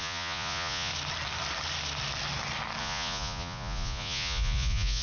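Ribeye steak sizzling hard in hot butter in a cast iron pan over lump charcoal: a steady, loud frying hiss. About four seconds in, a deeper, louder sound joins it.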